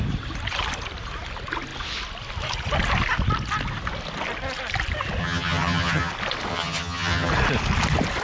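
Kayak paddles dipping into lake water and splashing in uneven strokes, with wind rumbling on the microphone.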